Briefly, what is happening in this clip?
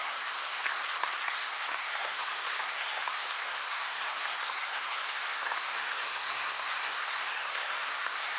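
Steady gentle rain.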